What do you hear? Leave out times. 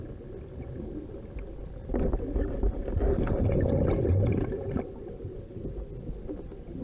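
Scuba diver breathing on a regulator, heard underwater.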